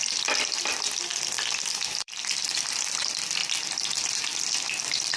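Batter-coated prawns deep-frying in hot coconut oil in a kadai: a steady dense sizzle full of small pops and crackles. It breaks off for an instant a little over two seconds in, then carries on.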